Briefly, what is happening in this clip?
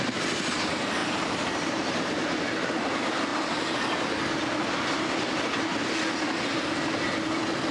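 Double-stack intermodal freight cars rolling past: a steady, loud rolling noise of steel wheels on the rails, with a constant low hum underneath.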